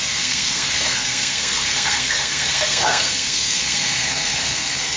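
Kitchen faucet running in a steady stream while hands are rinsed under it.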